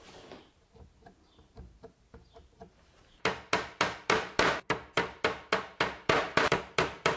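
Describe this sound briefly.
Claw hammer tapping wooden dowel pins into glued holes in a timber frame.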